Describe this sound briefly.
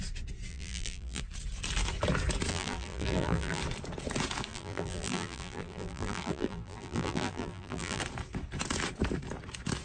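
Gym chalk powder and dyed chalk chunks being squeezed and crumbled by hand in a bowl, a dense run of soft crunching and crackling.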